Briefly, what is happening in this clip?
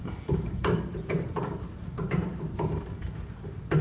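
Pliers gripping and working a steel cotter pin out of a tie rod's castle nut: a string of irregular metal clicks and ticks.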